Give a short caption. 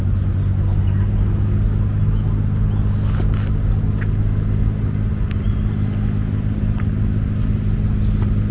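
An engine running steadily with a low, even hum, with a few faint high chirps over it.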